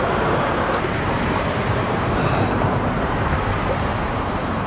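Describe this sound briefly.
Steady urban street ambience: a low, even hum of distant traffic.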